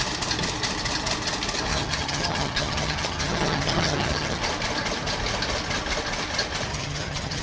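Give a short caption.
An engine running steadily with a rapid, even clatter.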